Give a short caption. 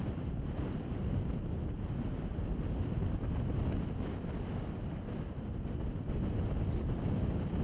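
Gale-force wind buffeting the microphone in a loud, low rumble that rises and falls with the gusts, with breaking ocean surf underneath.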